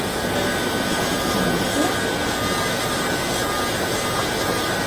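Electric nail file (e-file) running steadily, its fine pointed bit working around a toenail's cuticle: an even whir with a thin, steady high whine.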